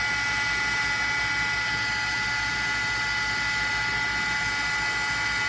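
Embossing heat tool running steadily, its fan blowing hot air in a constant whirring hiss with a faint steady high whine, as it melts embossing powder on cardstock.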